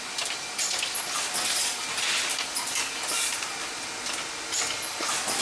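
CD production line running, a Netstal Discjet 600 moulder with a Singulus Skyline1 disc-handling unit: repeated short air hisses and clicks of the handling machinery over a steady machine hum.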